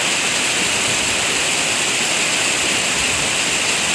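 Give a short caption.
A rain-triggered lahar from Semeru, a flood of volcanic mud, sand and water, rushing swiftly down the riverbed. It makes a loud, steady rushing noise of churning water with no letup.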